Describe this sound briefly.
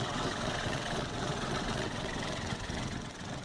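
Vauxhall Corsa C's Z10XE 1.0-litre three-cylinder Ecotec petrol engine idling steadily.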